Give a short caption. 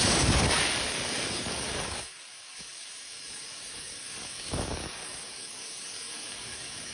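Fiber laser tube cutting machine cutting a square metal tube.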